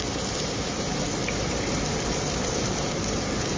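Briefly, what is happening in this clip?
Black pork sizzling steadily as it grills.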